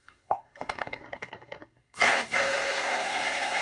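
A knock and some light clattering, then about two seconds in a stick (immersion) blender switches on and runs steadily, mixing green-coloured soap batter in a plastic pitcher.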